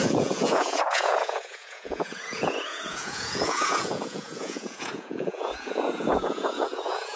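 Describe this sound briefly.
Tekno SCT410SL 1/10 electric short course truck running on a dirt track.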